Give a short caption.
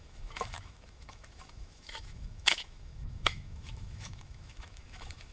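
Dry pine branches being handled and broken for kindling.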